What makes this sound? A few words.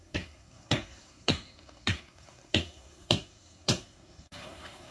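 footsteps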